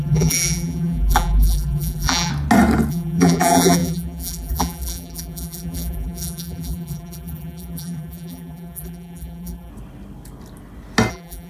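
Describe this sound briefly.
Plastic spatula knocking and scraping against a nonstick frying pan while stirring shrimp and chives.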